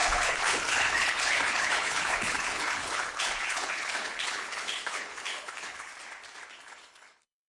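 Concert audience applauding, a dense patter of many hands clapping that fades away steadily and cuts off suddenly about seven seconds in.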